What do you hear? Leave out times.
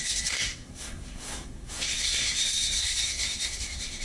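Hand gasket scraper rasping over the gasket surfaces of a 5.3 LS engine block, taking off old gasket residue.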